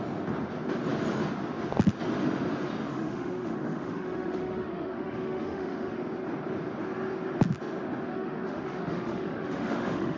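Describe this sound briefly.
R188 subway train running at speed on elevated track, heard from inside the car: a steady rumble of wheels on rail with a low hum.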